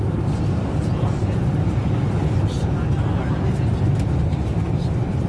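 Steady low rumble of a Class 390 Pendolino electric train running at speed, heard inside the passenger saloon.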